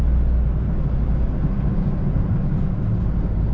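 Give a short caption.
Truck engine running with road and tyre noise, heard from inside the cab as it drives along a rough farm track; a steady low rumble.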